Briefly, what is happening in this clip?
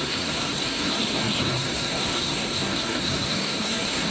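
Jet airliner and pushback tug running on the airport apron: a steady rumble and hiss of engines.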